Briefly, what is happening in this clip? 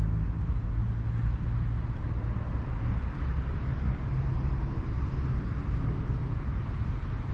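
Road traffic: motor vehicle engines running and passing.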